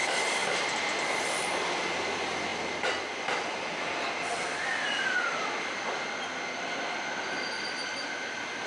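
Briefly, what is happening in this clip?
JR East E261 series (Saphir Odoriko) electric train rolling slowly past a platform.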